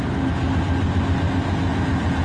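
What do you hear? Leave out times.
Diesel engines of a Norfolk Southern freight's lead locomotives, two GE C44-9Ws and an EMD SD70ACu, working as they approach and pass close by.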